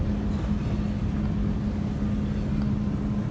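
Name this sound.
engine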